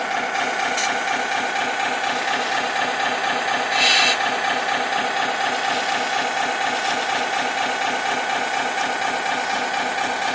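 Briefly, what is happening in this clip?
RC semi truck running with a steady, idling-engine-like hum that pulses fast and evenly.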